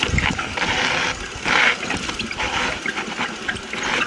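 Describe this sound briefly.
Norco Range mountain bike rolling down a granite rock slab: tyre noise on the rock.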